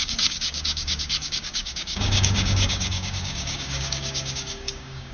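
Sandpaper rubbed by hand in quick, even back-and-forth strokes over a scrape in the painted cowling of a Yamaha outboard motor, smoothing the paint before touch-up. The sanding stops about four and a half seconds in. A low hum joins about one and a half seconds in.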